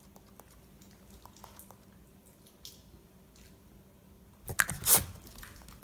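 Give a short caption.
Small dog grinding her teeth: a run of faint, quick clicks and scrapes from her mouth.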